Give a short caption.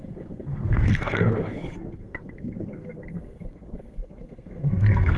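Scuba diver breathing through a regulator underwater.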